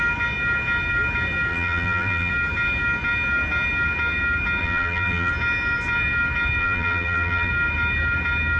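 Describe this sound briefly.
Railroad crossing warning bells ringing steadily in a fast, even rhythm, over the low rumble of an approaching passenger train.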